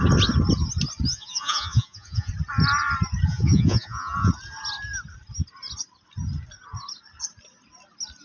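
Birds calling and chirping, with a few short, honk-like calls in the first half. Low rumbles and thumps come through the first four seconds, then only faint chirps.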